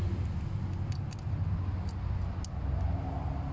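A few light metallic clicks as a feeler gauge is slid between the cam and rocker arm of an Isuzu D-Max 4JJ1 diesel's valve train, checking a valve clearance that a 0.40 mm blade shows to be too wide. A steady low mechanical hum runs underneath.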